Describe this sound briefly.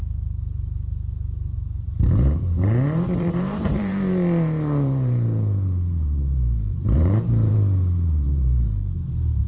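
Exhaust of a 2001 Subaru Forester's 2.5-litre flat-four, running through an Xforce Varex valved muffler: idling and revved in several quick blips, each sweeping up and easing slowly back down to idle.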